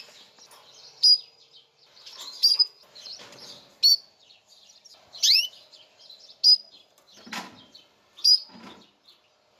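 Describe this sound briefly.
Female canary giving its mating call.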